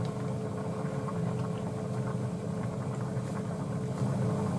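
Steady mechanical hum of kitchen equipment, with a saucepan of broth simmering on an induction hob and a few faint soft ticks.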